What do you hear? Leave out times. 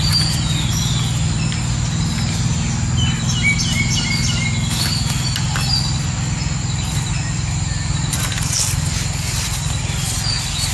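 Birds chirping in quick runs of short notes over a steady low rumble.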